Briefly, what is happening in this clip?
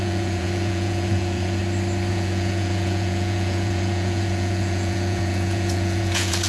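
Vermeer S925TX compact tracked loader's engine running at a steady speed while its winch pulls over a storm-damaged leaning tree.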